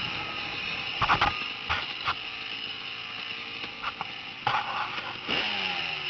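Dirt bike engine running as the bike rides along a bumpy forest trail, heard from a helmet camera, with several sharp thumps from the bumps. Near the end the engine's pitch falls as the bike slows.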